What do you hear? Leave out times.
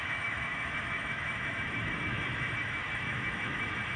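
00 gauge model Class 66 locomotive running along the track.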